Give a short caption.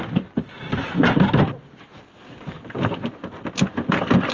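Plastic and metal salvaged car parts being handled and shifted while rummaging, giving irregular knocks, clatters and rattles with short pauses between them.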